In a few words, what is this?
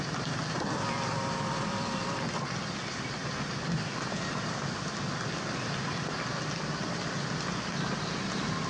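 vehicle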